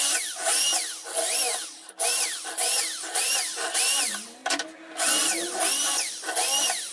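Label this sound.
electric drill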